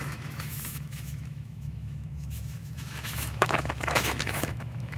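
Shuffling and crunching on gravel as someone crouches down beside a riding mower, with a few light clicks and knocks in the second half and a sharp click at the end.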